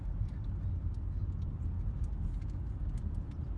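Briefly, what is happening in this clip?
Car cabin noise at highway speed: a steady low rumble of tyres on the road and the engine.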